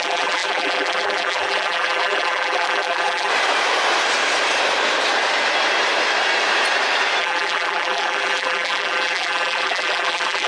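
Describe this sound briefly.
Freight train of high-sided coke hopper cars rolling past: a steady, unbroken noise of steel wheels running on the rails.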